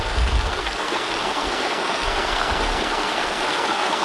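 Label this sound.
stream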